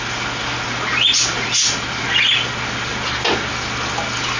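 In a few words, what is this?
bird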